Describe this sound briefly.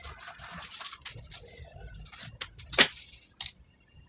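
Rustling and crinkling of a thin glittery plastic film being handled on a plastic lap desk, with a few sharp clicks and taps.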